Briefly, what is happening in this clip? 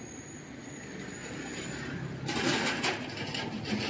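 A motor vehicle engine running nearby.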